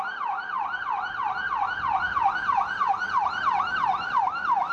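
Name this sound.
police siren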